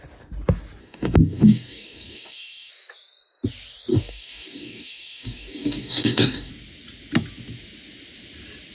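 Aluminium cans of sparkling water being cracked open: sharp clicks and a pop about a second in, then a second pop with a burst of hissing gas about five and a half seconds in, with a faint steady fizz of carbonation in between and after.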